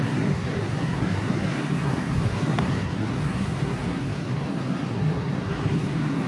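Steady outdoor background rumble and hiss, with one sharp click about three seconds in.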